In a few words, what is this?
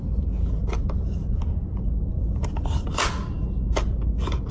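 rifle magazine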